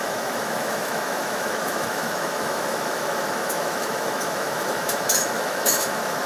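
Steady whooshing run of a conveyor grill for pork jerky, with a few sharp clicks near the end.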